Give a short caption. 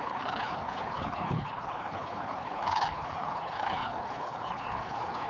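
A large flock of sandhill cranes calling: a dense, steady chorus from many birds.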